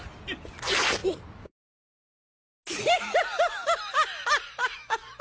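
A man's voice: a short sneeze-like burst about half a second in, then, after a second of dead silence, a run of quick high-pitched coaxing calls that each rise and fall, three or four a second.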